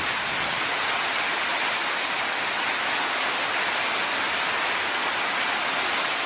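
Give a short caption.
Steady rain falling, an even hiss with no separate drops or thunder standing out.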